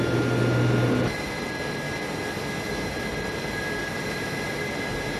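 Twin turbofan engines of a Sukhoi Su-35 fighter running on the ground: a steady rushing noise with a high, even whine. A heavier low hum sits under it for the first second or so.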